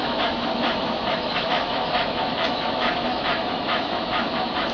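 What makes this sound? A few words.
model locomotive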